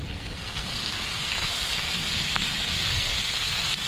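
Salmon, fish pieces and shrimp sizzling on a large round black griddle pan over a wood fire, a steady hiss that grows a little louder, with a few faint crackles from the burning wood.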